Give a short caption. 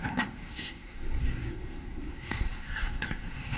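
Scattered clicks and knocks of a screwdriver prying plastic retaining clips out of a Renault Megane II's plastic cowl panel below the windscreen.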